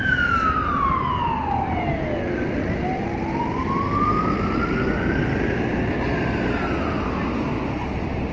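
Emergency vehicle siren wailing in slow sweeps over street traffic noise. It falls, rises again, then starts to fall and fade near the end.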